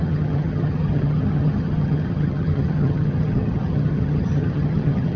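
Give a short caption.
Steady cabin noise inside a Boeing 787-8 airliner in flight: an even, deep rush of airflow and engine rumble that holds constant throughout.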